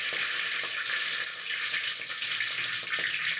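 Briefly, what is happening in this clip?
Tempering spices dropped into hot oil, sizzling and spluttering in a pot: a loud, steady hiss with fine crackling pops.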